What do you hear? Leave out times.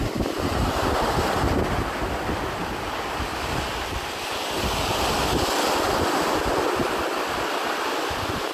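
Sea surf breaking and washing up a sandy beach, swelling and ebbing, with wind gusting across the microphone.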